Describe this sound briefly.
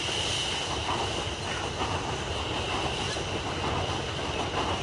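Recorded steam-hauled goods train.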